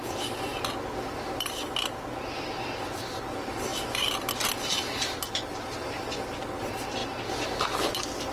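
Loose black tea being spooned into a stainless saucepan of milk: a teaspoon scraping and tapping in several short bursts of clicks, the sharpest near the end, over a faint steady hum.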